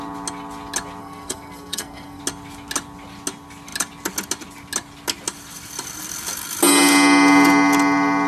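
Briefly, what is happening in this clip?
A Korean 31-day pendulum clock ticking.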